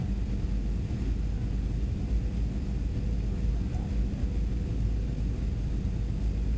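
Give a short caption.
Steady cabin noise inside a Boeing 737-300 on approach to landing: a low rumble from its CFM56-3 turbofan engines and the air rushing past the fuselage, with a thin steady tone above it.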